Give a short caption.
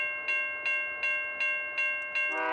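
Freight locomotive air horn sounding four long blasts as the train approaches.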